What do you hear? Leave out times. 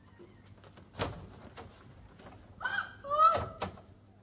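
A door being opened and shut: scattered clicks and knocks.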